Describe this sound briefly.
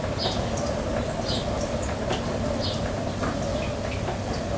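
Electric potter's wheel turning steadily with a low motor hum while a needle tool cuts into the spinning groggy clay.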